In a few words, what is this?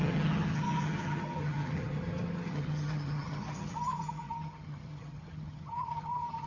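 dove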